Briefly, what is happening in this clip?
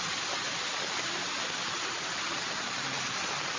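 Steady rain falling, a dense hiss with no other sound standing out.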